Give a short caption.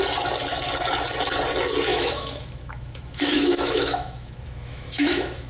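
Toilet flushing.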